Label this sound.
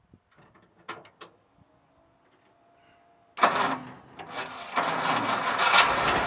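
car engine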